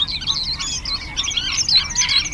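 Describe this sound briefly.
Many small birds chirping and singing together.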